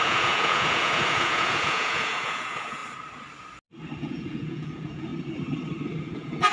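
Electric commuter trains (KRL Commuter Line EMUs) running past on the track: first a loud passing train with a steady whine over the running noise. After a break about three and a half seconds in comes a lower rumble of another train rolling by, with one short high sound near the end.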